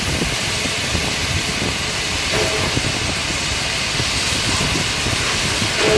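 Steam locomotive standing with a steady hiss of escaping steam. A short faint tone sounds twice, about a third of the way in and near the end.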